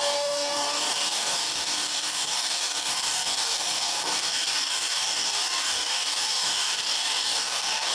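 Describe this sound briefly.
Plasma cutter cutting through the steel welds of a backhoe bracket: a loud, steady hiss of the arc and cutting air.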